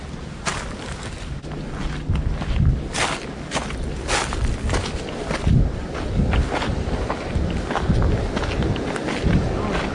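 Footsteps of a person walking at a steady pace over dry dirt and gravel, with crunching steps roughly every half to one second.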